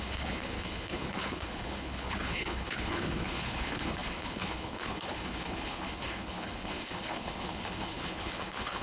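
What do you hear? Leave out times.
Netherland Dwarf rabbit chewing timothy hay: a quick, irregular run of small crisp crunches as the dry stalks are bitten through.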